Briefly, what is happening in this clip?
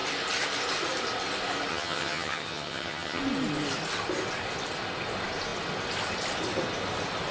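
Shallow stream water running over rock, with hands splashing in it as raw chicken pieces are rinsed.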